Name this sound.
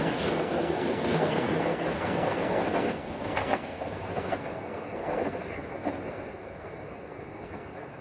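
passenger train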